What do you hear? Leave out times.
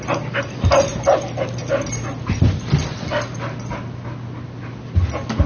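Dog panting and whimpering, stressed and eager as she waits on an automatic ball launcher, with scattered knocks and rustles as she moves about.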